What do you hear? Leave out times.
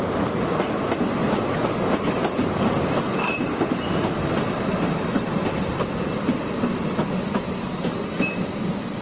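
Small narrow-gauge steam locomotive and its coaches pulling out of a station: steam exhaust and the wheels clattering over the rail joints as the train passes.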